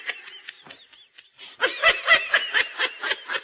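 Young men laughing hard in rapid, high-pitched bursts, with a short lull about a second in before a louder second wave of laughter.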